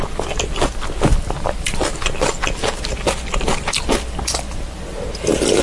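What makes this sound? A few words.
slurping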